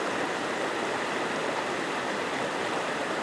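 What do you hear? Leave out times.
Shallow river rushing over rocks in small rapids: a steady, even rush of water.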